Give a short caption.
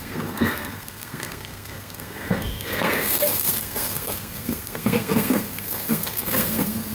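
Young rabbits shuffling and moving about in a wire cage, with irregular rustling and light knocks as an arm reaches in and brushes among them and the cage.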